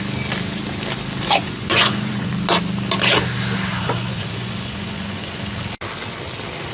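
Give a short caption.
Spatula scraping and knocking against a wok as chicken gizzards and vegetables are stir-fried, over a steady sizzle.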